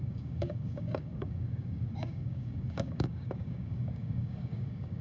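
Handling noise from toys being moved: scattered light clicks and knocks, the loudest a little after three seconds in, over a steady low hum.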